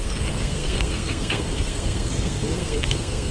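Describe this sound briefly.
Open-air ambience: a steady low rumble of wind on the microphone.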